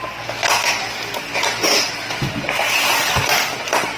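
Clear plastic clamshell food container crackling and snapping as its lid is pried off, a few sharp plastic clicks spread through the few seconds.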